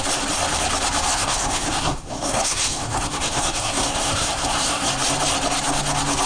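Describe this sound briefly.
Toothbrush bristles scrubbing a coin in cleaning foam and paste, a rapid run of scratchy brushing strokes.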